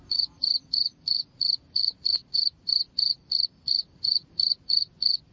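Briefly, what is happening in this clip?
Cricket (jangkrik) chirping.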